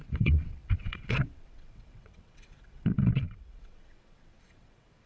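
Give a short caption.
Handling noise of a camera-carrying quadcopter drone being set down on asphalt: a quick run of clicks and knocks.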